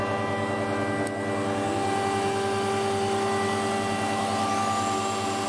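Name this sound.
planer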